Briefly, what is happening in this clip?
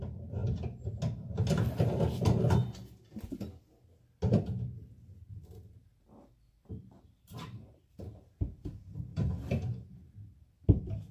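Irregular knocks, clicks and clatter of hands working with tools and plumbing fittings.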